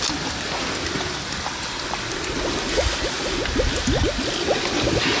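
Male leopard lapping water from a dam's edge, with quick, evenly repeated laps that set in about halfway through. A few sharp clicks near the start.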